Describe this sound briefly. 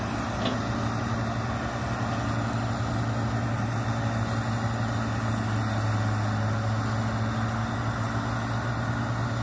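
Sumitomo hydraulic excavator's diesel engine running steadily as the machine works through a muddy rice paddy.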